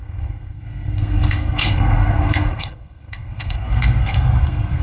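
A stainless spring-loaded scoop releasing thick banana bread batter into a parchment-lined loaf pan: soft scraping and handling noise with quick metallic clicks from the scoop, in two rounds, the second starting about three and a half seconds in.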